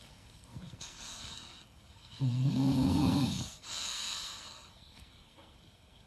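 British bulldog snoring in its sleep: one loud, low snore about two seconds in, lasting over a second, followed by a hissing breath out, with a quieter breath before it.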